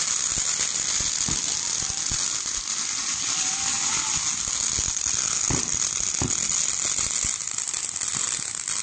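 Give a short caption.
Ground fountain firework spraying sparks: a loud, steady hiss with scattered crackling.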